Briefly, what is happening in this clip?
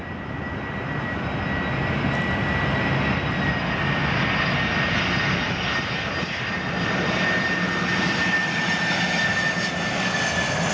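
Jet engine noise from a Boeing 747-400 freighter's four turbofans on final approach.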